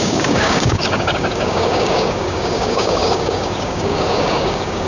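Two short thumps in the first second, then a dog panting and snuffling quietly on grass, with faint bird calls.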